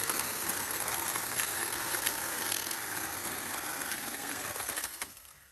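Battery-powered Ryobi 18V ONE+ 8-inch pruning chainsaw running under load, its chain cutting through a dead branch. About four and a half seconds in, the trigger is released as the cut finishes and the motor spins down.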